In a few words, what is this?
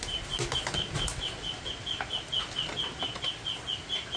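chirping animal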